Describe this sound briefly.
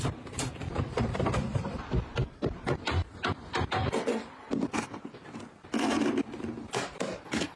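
Cans, clear plastic storage boxes and packaged food being handled and set down on refrigerator shelves.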